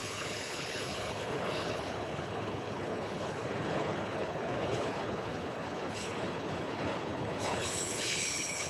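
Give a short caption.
Freight train of autorack cars rolling past: steel wheels running on the rails, with high-pitched wheel squeal from the cars rounding the curve, coming and going in several tones.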